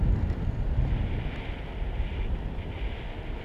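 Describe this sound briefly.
Wind buffeting an action camera's microphone high on an exposed crane top: a loud, uneven rumble that rises and falls in gusts.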